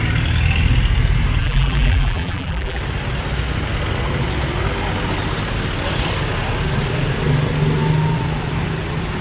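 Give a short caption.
Street traffic going by: a steady wash of passing cars and other road vehicles.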